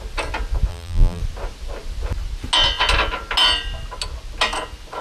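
Metal hardware clinking against the steel gooseneck hitch frame while it is bolted to the truck's frame rails: a few sharp, briefly ringing clinks, loudest in a cluster around the middle, with a couple more near the end.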